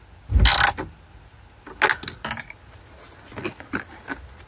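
A ratchet with a 10mm socket clicking in a short burst about half a second in as the negative battery terminal clamp is tightened, followed by a few light clicks and knocks of parts being handled.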